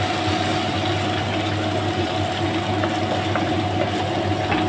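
A steady, even motor hum with a faint higher whine runs throughout. Under it a wooden spatula stirs sautéed anchovies, tomato and boiled eggs in a frying pan, with a couple of light knocks against the pan near the end.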